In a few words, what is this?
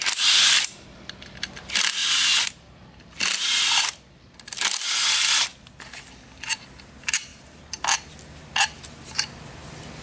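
impact driver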